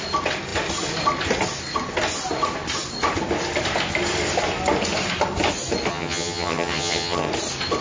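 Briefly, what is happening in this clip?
18650 battery pack assembly machine running: cylindrical cells clink and rattle against one another as they are fed from the hopper through the star wheels. A steady, dense mechanical clatter with frequent sharp clicks throughout.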